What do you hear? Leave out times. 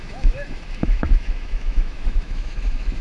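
Fast-flowing floodwater rushing past a fallen tree, with a steady low rumble.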